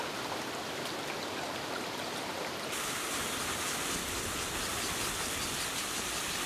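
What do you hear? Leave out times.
Water flowing in a stone-banked irrigation channel, a steady rush.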